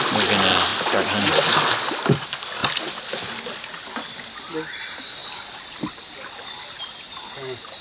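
Steady high-pitched chorus of night insects in the rainforest. A sharp knock comes a little over two seconds in, and a few fainter knocks follow.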